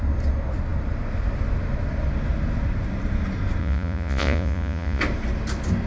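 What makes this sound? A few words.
truck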